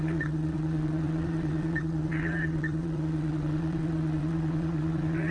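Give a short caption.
Engines of parked fire apparatus running at a constant drone, with faint voices in the background.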